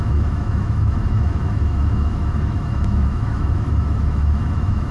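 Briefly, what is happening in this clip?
Vestfrost VFTD8HT31W heat-pump tumble dryer running in its quietest mode: a steady low hum with a faint, thin high-pitched whine over it.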